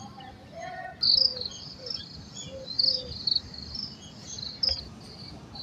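Small birds and insects chirping in a garden: short, high chirps repeat from about a second in, with a few lower bird notes among them.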